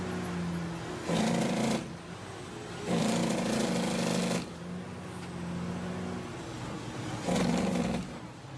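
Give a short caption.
Heavy truck's diesel engine heard from inside the cab, pulling loudly under load.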